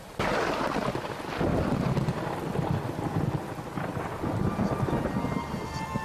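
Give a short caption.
Heavy rain hissing steadily.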